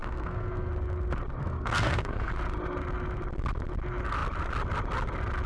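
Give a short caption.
Onboard sound of a radio-controlled car driving: a loud, steady rumble with a motor whine that rises and falls in pitch with the throttle, and a few sharp knocks.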